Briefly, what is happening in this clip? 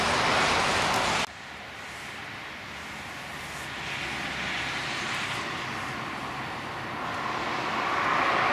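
Trains at a station in three cut-together takes. First, a diesel multiple unit pulls away, its engine note rising in pitch.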